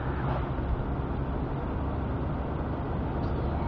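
Steady rumble of a moving car heard from inside the cabin: road and engine noise.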